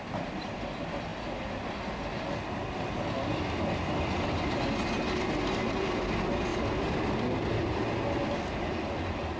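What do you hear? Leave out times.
Trams running on street rails. First a modern articulated tram moves off with a steady high whine and a falling motor hum. After light ticks from the rails, a historic tramcar rolls past.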